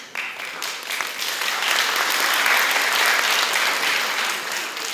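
Audience applauding, swelling to its loudest about halfway through and then dying down.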